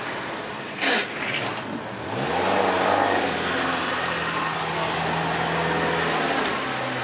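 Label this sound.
van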